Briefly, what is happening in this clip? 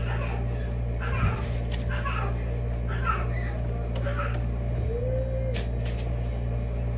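A steady low hum.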